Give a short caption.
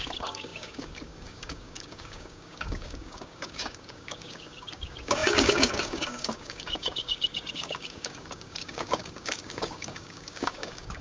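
Water slapping and lapping around a small open boat.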